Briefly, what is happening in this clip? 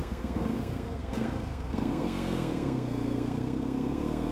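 Yamaha WR155R's single-cylinder engine through an aftermarket Radamel F4 titanium exhaust, pulling away and picking up speed. The engine note rises and falls several times as the throttle and gears change.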